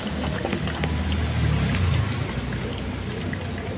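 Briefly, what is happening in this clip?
Cat lapping milk from a plate: a quick run of small wet ticks.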